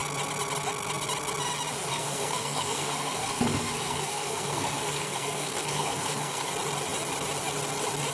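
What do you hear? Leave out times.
3D F10 fiber laser marker deep-engraving a relief into aluminum: the scanning beam ablating the metal gives a steady, dense buzzing hiss, with a steady low hum underneath.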